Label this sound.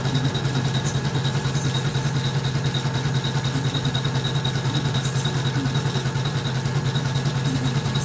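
embroidery machine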